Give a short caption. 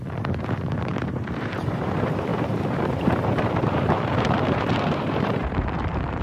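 Wind buffeting the microphone outdoors, a continuous rushing noise.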